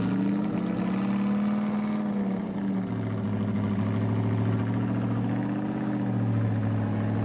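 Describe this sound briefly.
Tatra 805 truck's air-cooled V8 engine working under load as the truck crawls through a steep trial section, revving up and down over and over.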